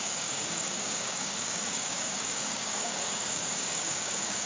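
Small waterfall pouring into a rock pool: a steady rushing of water, with a constant high-pitched hiss over it.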